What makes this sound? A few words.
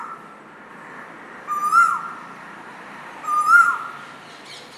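koel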